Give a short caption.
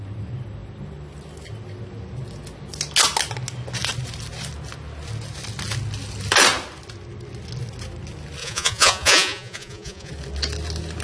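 Packing material crinkling and crackling as it is handled while stones are wrapped, with irregular sharp crackles and rustles, the loudest a handful of spaced-out sharp crackles.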